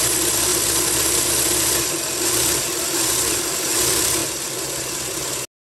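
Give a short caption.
Lego Technic inline-four 16-valve DOHC engine model turned by an electric Lego motor: a steady motor whir with the plastic pistons, timing chain and valve train rattling.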